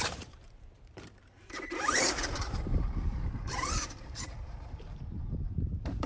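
Electric RC monster truck motor whining up in short rising bursts as the truck pulls away, with its tyres scraping on the concrete and a steady low rumble of wind on the microphone.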